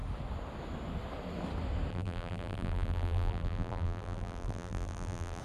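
Low rumble of outdoor city street ambience, swelling about two and a half seconds in.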